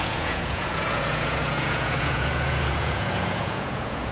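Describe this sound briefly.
A motor vehicle passing close by.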